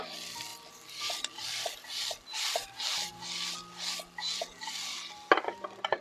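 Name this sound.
ladle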